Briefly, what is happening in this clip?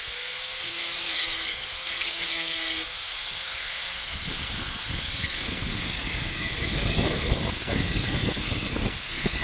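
Angle grinder running at full speed with a steady motor whine.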